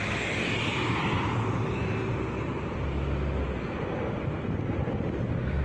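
Steady motor-vehicle noise, engine rumble and road hiss from street traffic.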